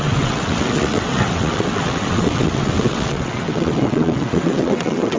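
Steady wash of beach surf with wind rumbling on the microphone, which cuts off suddenly near the end.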